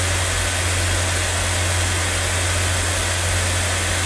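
Steady hiss with a constant low hum underneath: the recording's background noise, with no distinct sound event.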